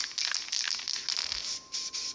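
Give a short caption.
Aerosol spray-paint can hissing in long, steady sprays.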